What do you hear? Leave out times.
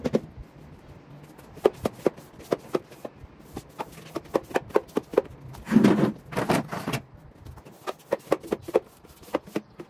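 Irregular knocks, clatter and scraping of objects being handled and moved about.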